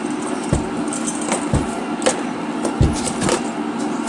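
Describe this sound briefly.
Ice cleats with metal spikes being handled: irregular clicks and light jangling clinks with some rustling, over a steady low hum.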